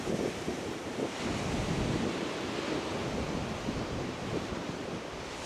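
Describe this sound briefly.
Wind buffeting the microphone: an uneven, gusty low rumble over a steady hiss.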